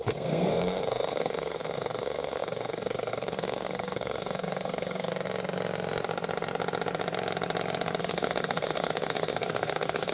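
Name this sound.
paramotor engine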